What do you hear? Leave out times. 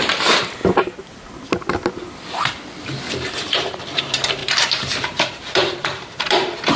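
Irregular metallic clinks, taps and rattles of small hardware being handled as a bolt and nut are fitted to fasten a portable generator's steel handle frame.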